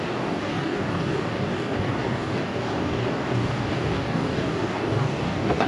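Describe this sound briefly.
Steady summer rain falling on trees and ground, an even hiss.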